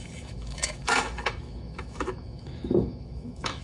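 About six sharp metallic clinks and scrapes, the loudest a little over a second in, as a screwdriver and the aluminium fuel pump housing are worked over a metal drain pan while the housing's drain screw is removed.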